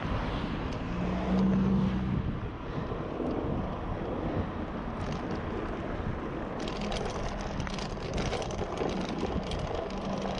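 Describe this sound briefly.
Wind buffeting the microphone over the tyre and road noise of a road bicycle being ridden.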